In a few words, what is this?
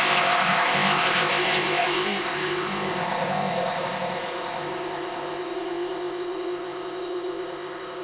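drone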